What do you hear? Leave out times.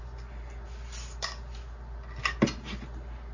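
Small metal blade scraping and prying leftover support material off a 3D-printed plastic goggle frame: scattered clicks and scratches of metal on plastic.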